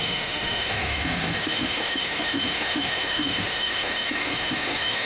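Electric hand mixer running at speed, its beaters whipping a whipped-cream and powdered-sugar coffee frosting in a plastic bowl, with a steady high whine. It cuts off suddenly near the end.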